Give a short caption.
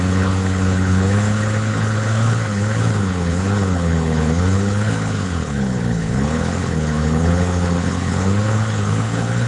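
Hydraulic pump drive of a 1/8-scale Cat 390F RC excavator running without a break, its pitch dipping and recovering again and again as the boom, arm and bucket work under load while digging.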